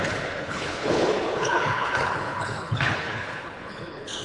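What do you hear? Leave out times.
Squash rallies: the ball cracking off rackets and smacking the front and side walls in a sharp, irregular series of strikes that echo around the court, with short squeaks between them.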